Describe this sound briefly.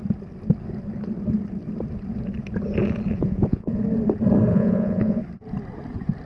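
Muffled water noise through a waterproof camera housing, with a steady low hum and scattered clicks and knocks.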